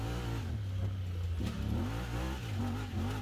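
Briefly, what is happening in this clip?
Honda Talon X side-by-side's 999 cc parallel-twin engine running through an aftermarket Evo Performance exhaust, the revs rising and falling several times as the throttle is worked.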